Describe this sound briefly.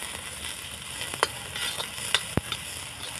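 Chopped onion sizzling steadily in hot mustard oil in a kadhai. A steel ladle stirs it, scraping and knocking against the pan now and then.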